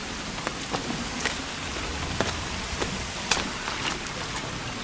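Footsteps on a wet, muddy mountain trail, soft irregular clicks and scuffs about one or two a second, over a steady hiss of rain.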